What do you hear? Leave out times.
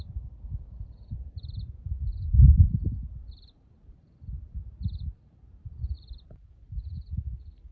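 Outdoor ambience.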